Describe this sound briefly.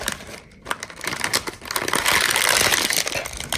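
A fruit bar's wrapper being torn open and crinkled by hand, in irregular bursts of rustling with several louder stretches and short pauses.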